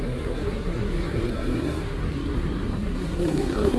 平安公園, 大安區, Taipei City - Footsteps and Traffic Sound
End of working hours, Footsteps and Traffic Sound
28 July 2015, 18:30